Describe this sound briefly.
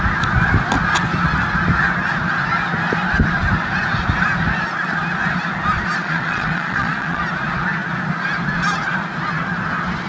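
A large flock of snow geese calling nonstop, a dense din of many overlapping honks.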